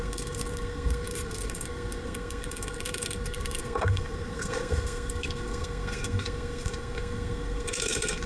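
Small metal clicks and clinks of a screwdriver working against a Penn 330GTI fishing reel's spool shaft and bridge, prying at a pinion gear seized to its shaft by rust. There is a sharp click about four seconds in and a jangling clatter of metal near the end.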